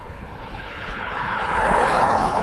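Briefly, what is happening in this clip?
Steady wind rumble on the microphone while riding, with motor traffic passing on the wet road.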